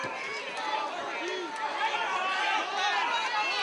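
Fight crowd shouting and yelling, many voices overlapping, getting louder from about halfway through.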